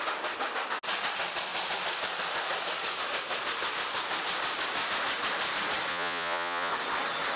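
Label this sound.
steam locomotive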